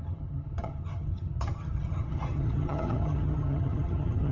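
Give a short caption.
A wire skimmer scrapes and clinks lightly against a frying pan as fried onions are scooped out of the oil and drained, over a steady low rumble.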